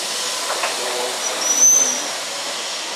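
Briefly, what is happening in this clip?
Steam locomotive letting off steam.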